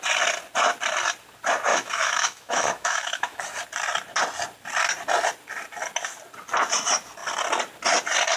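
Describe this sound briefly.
Scissors cutting a sheet of paper: a quick, irregular run of snips with the paper rustling as it is turned.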